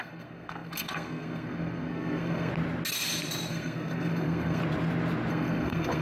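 Light metallic clicks and clinks, sharpest near the start and about two and a half seconds in, as a starter mounting bolt is worked loose by hand in a car's engine bay. A steady low hum runs underneath.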